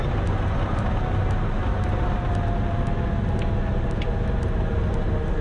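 Cessna 172's piston engine and propeller running steadily while the plane rolls out on the runway after landing, heard from inside the cabin as a constant low drone. A faint tone slides slowly down in pitch in the middle.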